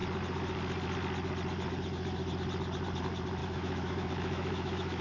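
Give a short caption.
Robinson R44 Clipper II helicopter running steadily on the ground before lift-off: its six-cylinder Lycoming IO-540 engine and turning main rotor make an even, unchanging drone.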